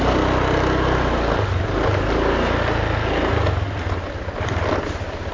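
Motor scooter's small engine running as the scooter rides in, easing off in the last second or two as it slows.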